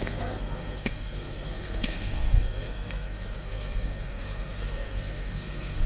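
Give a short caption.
Whole spices frying in mustard oil in a kadhai, a low sizzle of bubbling oil, over a steady high-pitched pulsing trill.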